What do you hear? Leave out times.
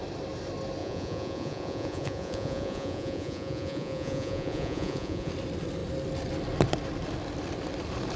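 Automatic car wash heard from inside the car: water spray and wash machinery running steadily over the car, with a constant pitched hum.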